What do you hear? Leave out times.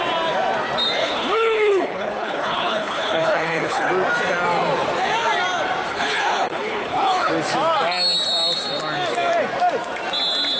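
Arena crowd noise: many spectators and coaches shouting and calling over one another.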